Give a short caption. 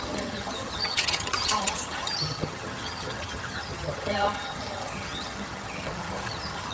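Small birds chirping and singing in the background.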